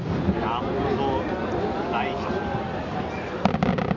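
Firework cylinder shells bursting in the sky: one sharp bang just after the start and a quick cluster of cracking reports near the end, with spectators' voices in between.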